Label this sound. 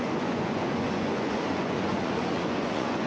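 vehicle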